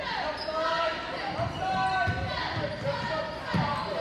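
Basketball game sounds in a gym: sneakers squeaking on the hardwood floor and a basketball bouncing a few times, with crowd voices behind.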